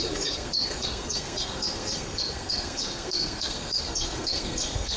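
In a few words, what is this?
songbird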